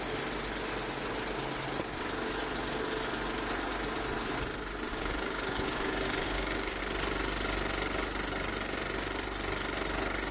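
A film projector running: a steady, fairly quiet mechanical clatter with hiss.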